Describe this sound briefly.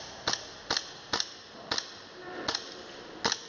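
Airsoft guns firing single shots.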